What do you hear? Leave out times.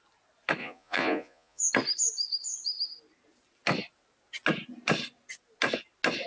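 Frame drum struck with a beater in slow, irregular single beats. Between the beats a bird chirps in quick repeated two-note phrases.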